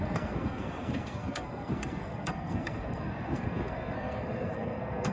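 Steady low rumble of wind on the microphone, with three sharp clicks as the camper's metal front compartment lid and latches are handled.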